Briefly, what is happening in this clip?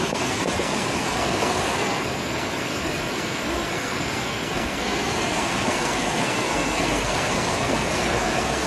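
Shallow river water rushing steadily over rocks in a riffle.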